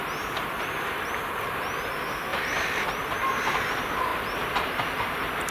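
Distant TEP70BS diesel locomotive hauling a passenger train as it approaches, a steady low rumble of engine and wheels. Over it a small bird chirps repeatedly in quick, high calls, mostly in the first half.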